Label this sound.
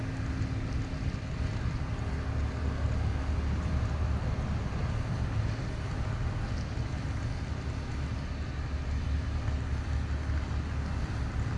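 airliner cabin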